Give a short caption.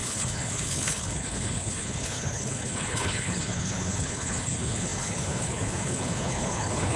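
Steady outdoor ambience.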